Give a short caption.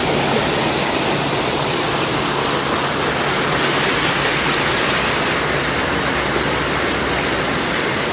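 Shallow stream water rushing and splashing over rock ledges and a concrete edge: a steady, even rush of running water.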